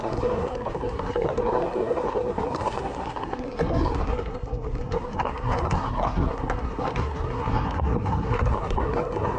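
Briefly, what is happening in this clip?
Onewheel GT rolling over loose gravel.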